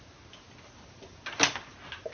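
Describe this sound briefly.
Handling noise from a phone camera being turned and moved, with scattered soft clicks and taps.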